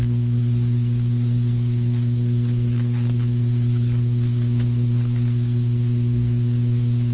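Steady electrical hum, a low drone made of a few fixed tones, with a few very faint clicks. No room sound from the crowd comes through.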